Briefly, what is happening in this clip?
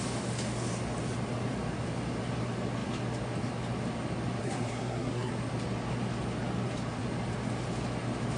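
Steady low hum and rumble inside the passenger cabin of a 700 series Shinkansen as the train pulls slowly out of the station.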